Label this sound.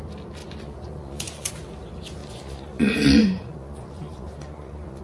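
throat clearing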